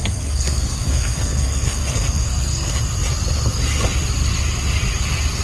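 Steady high-pitched drone of forest insects such as cicadas or crickets, over a low rumble, with a few faint clicks.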